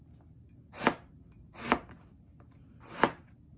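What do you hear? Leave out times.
Kitchen knife chopping peeled eggplant into strips on a plastic cutting board.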